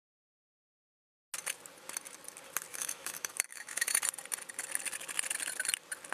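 A P-38 can opener punching and levering its way around the rim of a steel C-ration B-1 unit can. It gives a rapid, uneven run of small metal clicks and crunches that starts about a second in.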